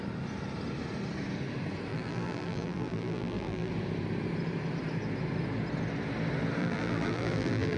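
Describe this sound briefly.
Road traffic.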